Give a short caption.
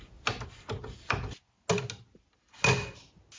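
Plastic front-panel controls of a Funai VIP-3000EE video cassette player clicking under a finger: a quick run of light clicks.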